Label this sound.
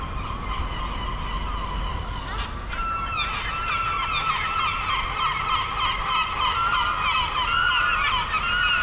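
bird flock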